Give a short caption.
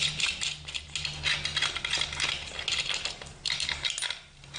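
Steel wheel bolts being worked out with a socket wrench: ratchet clicking and metal clinks and knocks of the tools, bolts and wheel halves.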